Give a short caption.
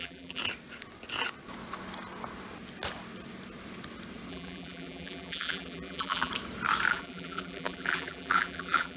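Crisp homemade tofu-oatmeal crackers snapping and crunching.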